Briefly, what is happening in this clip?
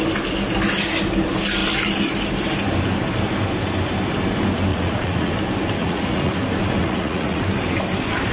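Caustic cleaning solution pouring steadily from the permeate and reject return hoses into a reverse osmosis unit's clean-in-place tank, over the steady hum of the circulation pump.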